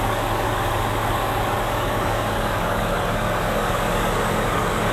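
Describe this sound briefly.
Steady drone of a single-engine light aircraft's engine and propeller, heard inside the cockpit in flight.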